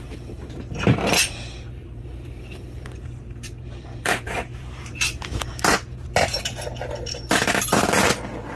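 Scattered sharp metallic clinks and clicks of hand tools and small steel bolts against the aluminium valve body and case of a Honda B7TA automatic transmission during teardown, with a quick run of clinks near the end. A faint steady hum sits underneath.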